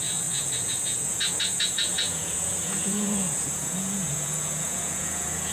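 Steady high-pitched insect drone of crickets or cicadas. A quick run of about five sharp clicks comes about one and a half seconds in, and two short low sounds follow a little later.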